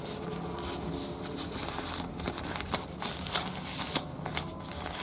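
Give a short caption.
Cardboard and paper packaging of a smartphone box being handled.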